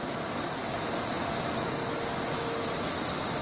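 Running noise of an Inekon Trio streetcar in motion, heard inside the passenger cabin: a steady rumble of wheels on rails and drive, with a thin, steady high-pitched whine over it.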